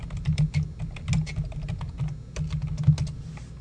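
Typing on a computer keyboard: a quick, irregular run of key clicks, with one louder keystroke a little after three seconds, after which the typing stops.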